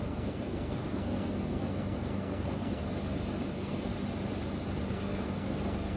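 Saygül Tarım raisin lifting and winnowing machine running steadily while dried grapes are fed into its hopper. A steady low hum joins about a second in.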